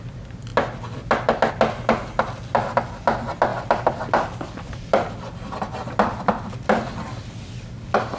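Chalk writing on a blackboard: an irregular run of short, sharp taps and scrapes in quick clusters as each letter is struck, with brief pauses between words.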